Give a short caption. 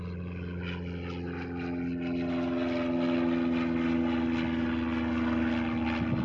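Cessna 560XL Citation jet's twin turbofan engines at takeoff power as the jet lifts off and climbs out: a steady rumble with several whining tones.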